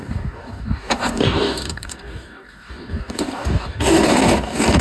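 A few sharp clicks and knocks from a ratchet and socket on an oil drain plug. Near the end comes a loud rough scraping of about a second and a half as the plastic drain pan is handled and moved under the car.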